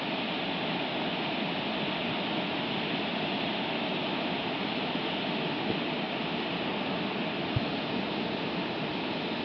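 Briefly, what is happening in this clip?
Steady roar of Sogi Falls, the Sendai River pouring over wide rock ledges and churning through rapids.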